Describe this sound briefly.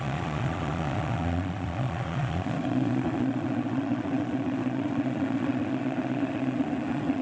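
Two drag-race engines, a twin-turbo LSX V8 Cutlass and a nitrous El Camino, rumbling low at the starting line.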